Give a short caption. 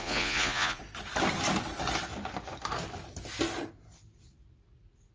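Clear plastic packaging crinkling and rustling as it is handled, in several bursts with short clicks and knocks between.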